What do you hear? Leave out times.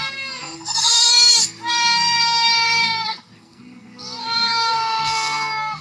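Goats bleating: a run of long, high-pitched calls one after another.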